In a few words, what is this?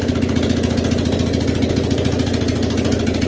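car engine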